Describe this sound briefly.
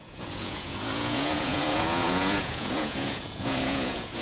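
Dirt bike engine revving up and down without a break as it climbs rough single track, heard from the rider's helmet camera.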